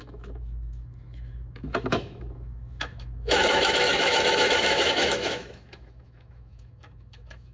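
Shooting range's motorized target carrier running for about two seconds, a fast, even mechanical chatter that starts abruptly and tails off: the paper target being run back to the shooting stall. A couple of sharp knocks come a little before it.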